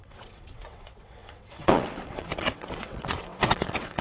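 Knocks and rustling: a sudden loud knock about two seconds in, then scattered sharp knocks and scraping that grow louder and more frequent near the end.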